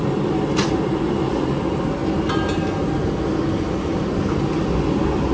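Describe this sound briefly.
Steady low rumble of the griddle stall's burner and surroundings. Over it come a couple of sharp clicks from eggshells being cracked open over the hot iron griddle.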